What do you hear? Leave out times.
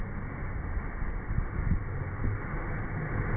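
Sea waves breaking over a pier walkway, seawater splashing and rushing across the deck, under heavy low rumbling noise.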